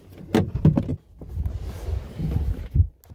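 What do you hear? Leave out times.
Keys jangling in a vehicle's ignition as the engine is switched off.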